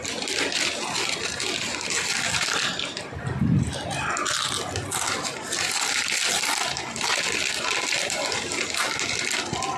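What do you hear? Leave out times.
Potato chips being bitten and chewed close to the microphone: a continuous run of crisp crunches.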